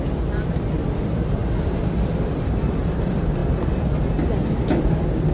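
Busy airport departures hall ambience: a steady low rumble with faint, scattered voices of the crowd, and a brief click about four and a half seconds in.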